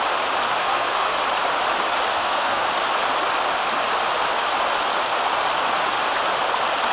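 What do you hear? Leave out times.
River water rushing steadily over a shallow gravel run.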